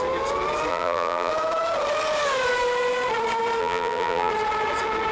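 2011 Formula 1 car's 2.4-litre V8 engine at high revs. The pitch climbs for about two seconds, then drops in two sudden steps as it shifts up, and holds nearly level near the end.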